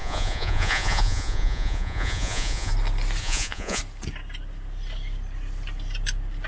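Land Rover Discovery running slowly in low gear, heard from inside the cabin as a steady low hum, with branches and thorns scraping along the paintwork in a few brief scratches, the strongest just before three and a half seconds in.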